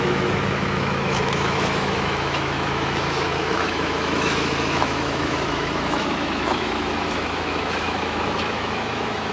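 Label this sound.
vehicle engine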